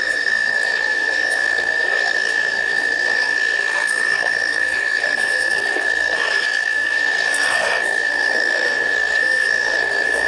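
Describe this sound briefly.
A loud, steady high-pitched whine.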